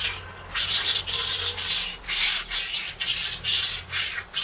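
Pizza being eaten close to the microphone: a run of short, irregular crunching noises, about two a second.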